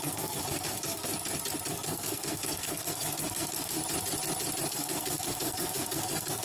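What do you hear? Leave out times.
CNY portable embroidery machine, running with its side cover off, stitching a test design: the needle mechanism goes in a rapid, even rhythm with a steady motor hum underneath. This is a test run during repair.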